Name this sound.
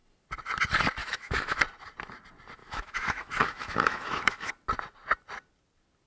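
movement noise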